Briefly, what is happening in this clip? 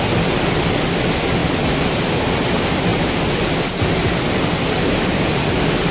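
Steady rushing of a small rain-swollen stream mixed with heavy rain, an unbroken noise of water.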